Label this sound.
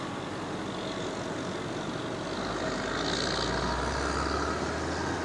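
engine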